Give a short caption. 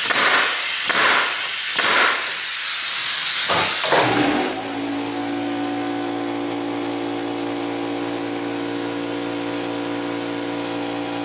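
Pneumatic brad nailer driving 1¼-inch brads into pine boards.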